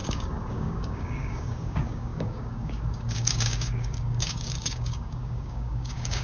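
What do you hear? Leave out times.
Kittens' claws scratching and plucking at a crocheted basket and the soft rug around it as they play: irregular bursts of light, crackly clicks.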